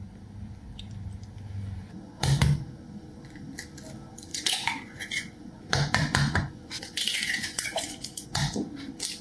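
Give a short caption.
A kitten eating from a ceramic bowl, chewing and crunching its food with small clicks against the bowl.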